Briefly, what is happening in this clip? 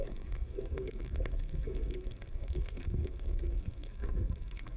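Underwater ambience on a coral reef: a steady low rumble of moving water with faint, continuous crackling and clicking throughout.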